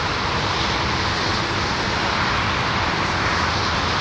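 Steady vehicle noise: a continuous hissing roar of engines with a low rumble underneath, unchanging throughout.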